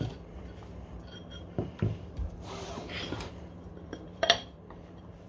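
Metal tools and parts being handled: scattered clinks and clicks, a short scraping stretch in the middle, and one sharp, loud metallic clink about four seconds in.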